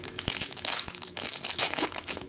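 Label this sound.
card wrapper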